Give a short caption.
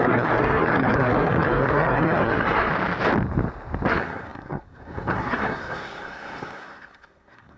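Wind rushing over the microphone of a goggle-mounted camera on a downhill ski run, with skis scraping packed snow; it surges louder in long stretches as speed builds.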